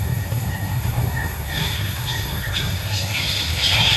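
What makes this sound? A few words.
bird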